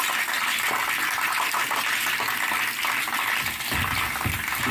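Hot oil sizzling and crackling in a frying pan around a battered piece of naan pakora as it fries. There are a few low, muffled handling sounds near the end.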